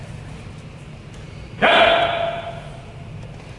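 One loud kiai shout from a young taekwondo student about one and a half seconds in, with an echo trailing off after it.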